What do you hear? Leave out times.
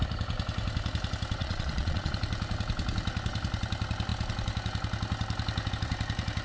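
Two-wheel power tiller's single-cylinder diesel engine running steadily under load with an even, rapid firing beat as it tills soil.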